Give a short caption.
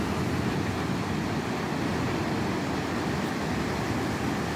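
Sea surf on a sandy beach: low waves breaking and washing up the shore, a steady rushing noise with slight swells in loudness.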